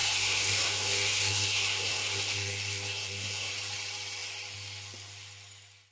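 Vibratory bowl feeder running with a steady low hum, M8 automotive clip nuts rattling and clicking as they shake along its track in a line. The sound fades over the last few seconds and cuts off near the end.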